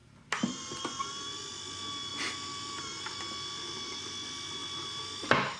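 Claude Shannon's 'ultimate machine', the box that switches itself off: a switch clicks about half a second in and a small electric motor whirs steadily, with a few light mechanical clicks, while the lid opens and the mechanism flips the switch back off. The lid snaps shut and the motor stops with a sharp click about five and a half seconds in.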